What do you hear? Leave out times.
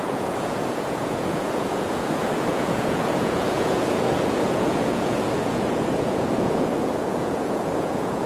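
Pacific surf breaking on a sandy beach: a continuous rushing wash of waves that swells and eases as each wave breaks.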